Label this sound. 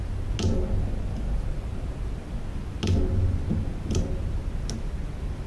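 drill pen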